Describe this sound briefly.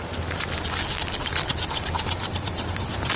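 Seasoning shaken from a spice bottle onto a raw rib steak.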